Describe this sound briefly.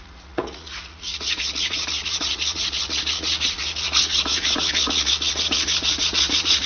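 150-grit wet/dry sandpaper rubbed by hand over a water-sprayed aluminium Honda CBX engine cover.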